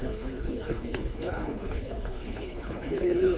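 Indistinct voices of several people talking over one another, with one voice held louder a little after three seconds in. A single sharp click comes about a second in.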